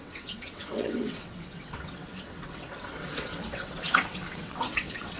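Vegetable stock poured from a plastic measuring jug into a slow cooker full of chopped vegetables and diced tomatoes: a faint splashing trickle, with small drips and ticks coming more often in the second half.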